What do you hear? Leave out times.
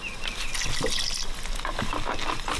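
Water poured from a plastic gallon jug into a pot of stew, dribbling and splashing, with scattered clicks and knocks of handling.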